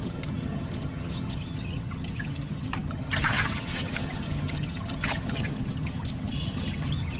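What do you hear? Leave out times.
Water sloshing and trickling as hands work a wet cast net in shallow pond water.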